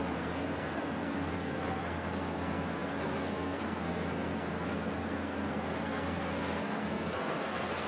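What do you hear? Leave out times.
Heavy excavator diesel engines and hydraulics running steadily on a demolition job, including a Hitachi 870 long-reach excavator and a smaller excavator, giving a constant low drone over an even hiss.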